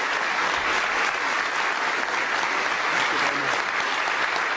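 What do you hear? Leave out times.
Audience applauding, long and steady at a loud, even level.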